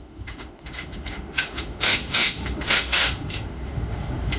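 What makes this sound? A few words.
cordless drill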